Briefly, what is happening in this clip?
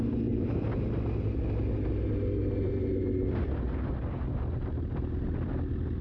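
Sport motorcycle engine running at road speed with wind noise on the microphone. The engine note falls slowly as the bike decelerates.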